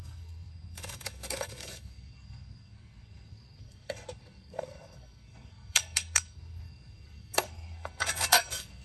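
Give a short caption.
Stone pestle pounding in a stone mortar.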